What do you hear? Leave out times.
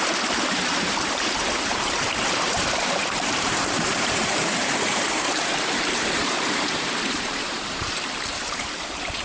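Seawater washing and splashing among shoreline rocks.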